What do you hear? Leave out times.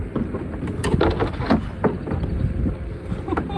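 Wind rumbling on the microphone.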